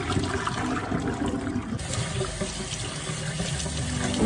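Water pouring from a pot through a fine mesh strainer into a sink, then, from about two seconds in, tap water running steadily over split peas held in the strainer as they are rinsed.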